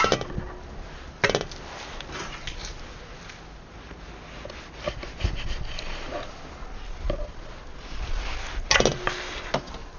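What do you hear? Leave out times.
Kitchen knife cutting raw lamb testicles on a wooden cutting board: quiet slicing and handling.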